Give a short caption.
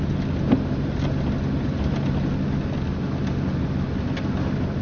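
A car engine running with a steady low hum.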